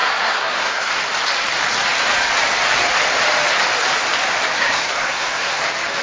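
Audience applauding after a punchline, a steady wash of clapping that eases off slightly toward the end.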